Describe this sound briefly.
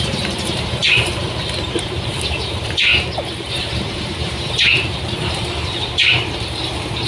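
Small birds chirping.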